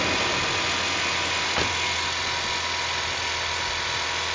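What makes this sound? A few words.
truck engine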